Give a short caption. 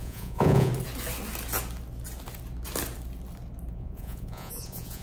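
Hands scraping and picking at the taped seams of a cardboard box.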